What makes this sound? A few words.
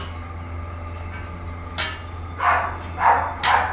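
knocking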